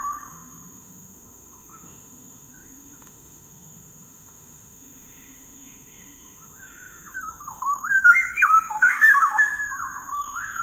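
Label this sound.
bulbul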